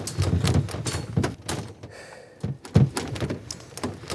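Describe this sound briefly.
Rustling of clothing and a canvas bag with irregular knocks, clicks and thunks as someone rummages through a car's interior.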